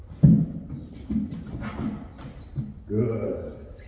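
A German Shepherd jumping up onto a raised training platform: a thump about half a second in, followed by lighter knocks of its paws and claws.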